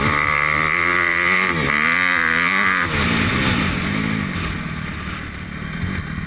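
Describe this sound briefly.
Off-road motorcycle engine at race speed, revving up through the gears and dropping back again and again as the rider accelerates and backs off on a dirt track.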